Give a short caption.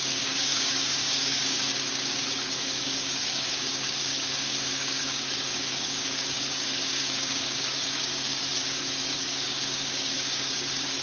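Chicken wings deep-frying in a pot of oil that is too hot: a steady, even sizzle, with a few brief taps along the way.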